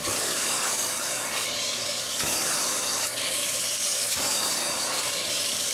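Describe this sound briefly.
Upholstery cleaning machine's suction hose wand worked over a fabric sofa cushion: a steady motor tone under a hiss that swells and drops with each pass of the wand.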